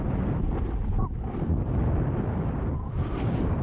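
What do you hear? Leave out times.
Wind rushing over the microphone of a hand-held action camera and a snowboard's edges scraping and hissing across groomed snow, the rush swelling and easing with each turn.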